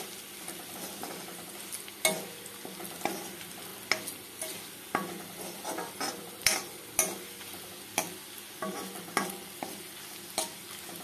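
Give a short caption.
Flat spatula scraping and knocking against a kadhai while stirring onion, garlic and whole spices frying in hot mustard oil, over a steady sizzle.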